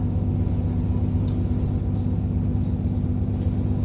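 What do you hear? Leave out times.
Solaris Urbino 10 III city bus heard from inside while driving: a steady engine drone, with small rattles and clicks now and then.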